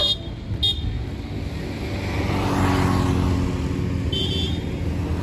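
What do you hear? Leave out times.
A dog barking.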